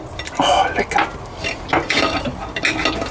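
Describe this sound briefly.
Knife and fork on a plate while food is cut, with half a dozen sharp clinks and a short scrape.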